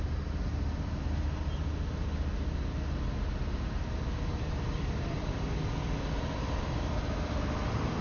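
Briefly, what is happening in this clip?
Street traffic.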